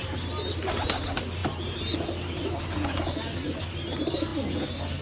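A flock of white doves cooing, several low wavering coos overlapping, with a few sharp clicks about half a second in.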